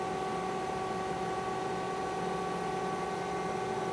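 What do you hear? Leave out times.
SCHAUDT E450U1000 cylindrical grinder running a traverse grinding cycle, feeding in at each table reversal: a steady machine hum with a few constant tones.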